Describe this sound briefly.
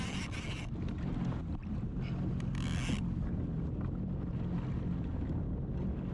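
Jet ski engine running steadily at low speed with a low hum.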